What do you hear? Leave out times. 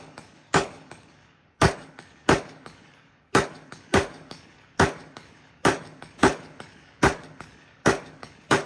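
Sons of Liberty Gun Works M4-76, a 5.56 mm AR-15 carbine, fired semi-automatically.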